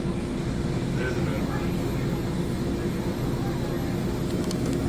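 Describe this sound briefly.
Steady running noise inside a moving Metrolink commuter train car: an even rumble with a constant low hum.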